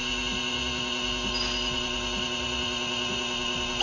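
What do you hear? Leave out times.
Electric drill spinning the oil pump of a rebuilt 454 big-block marine V8 to prime its oil system before first start.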